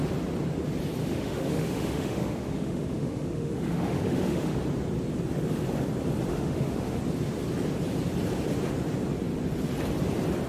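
Ocean surf: a steady low rushing of waves washing in, swelling and easing every few seconds.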